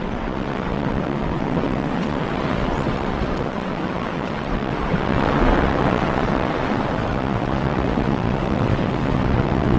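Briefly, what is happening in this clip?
Choppy sea water lapping and washing, rising and falling in slow surges, with wind buffeting the microphone.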